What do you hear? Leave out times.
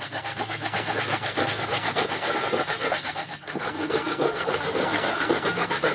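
Coconut being grated by hand on a grater stood in a steel pot: fast, steady rasping strokes. The scraping stops briefly a few times.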